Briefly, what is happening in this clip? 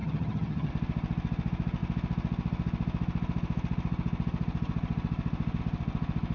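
Small gasoline engine of a portable bandsaw sawmill (Woodland Mills HM130max) idling steadily.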